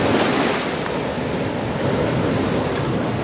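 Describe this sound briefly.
Rough sea waves breaking over and washing around rocks on a rocky shore, foaming surf rushing in and draining back.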